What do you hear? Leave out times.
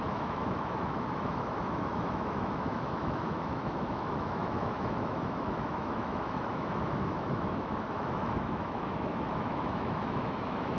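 Steady road noise of a car being driven: an even rush of tyre and wind noise.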